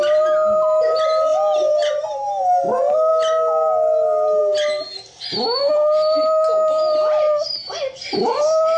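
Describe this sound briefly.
Dachshund howling.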